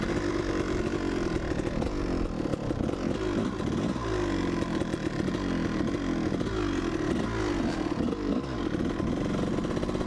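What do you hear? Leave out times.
Dirt bike engine running close and loud, its pitch rising and falling again and again as the throttle opens and closes and the rider shifts gears on a rough trail.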